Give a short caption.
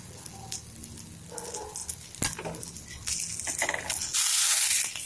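Spatula working under an oil-cooked dosa on a hot griddle.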